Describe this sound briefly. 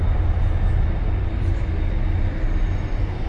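Twin-engine jet airliner's engines at takeoff thrust: a loud, deep roar during the takeoff run that gradually fades as the jet lifts off and climbs away. Road traffic noise sits underneath.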